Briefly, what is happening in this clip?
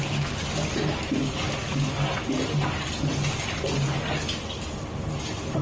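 Water sloshing and splashing as fish stomachs are scrubbed by hand in a basin of water, with soft wet squelches from the rubbing.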